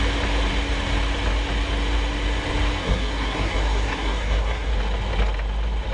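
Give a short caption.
Engine of a solid-front-axle 4x4 idling steadily, heard from a camera under the front axle.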